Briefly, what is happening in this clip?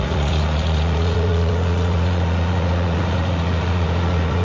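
Vintage tractor engine running steadily while driving at road speed, heard close to its exhaust stack.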